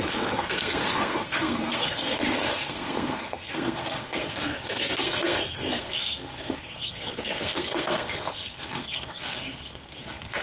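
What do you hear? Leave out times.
Sand and gravel being scraped and dug by hand, an irregular gritty crunching and rustling with a few sharp knocks of stone or tool.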